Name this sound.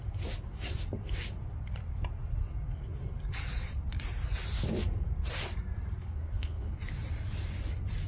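spray can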